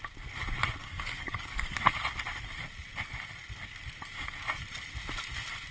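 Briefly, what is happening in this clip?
Mountain bike riding fast down a dirt forest trail: tyres rolling over dirt and roots under a steady rush of wind on the microphone, with the bike rattling and knocking over bumps, a few knocks louder than the rest.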